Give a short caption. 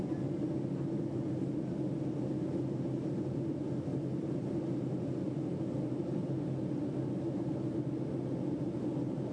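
Steady cabin noise inside a Boeing 757-200 in flight: engine and airflow noise with a low hum.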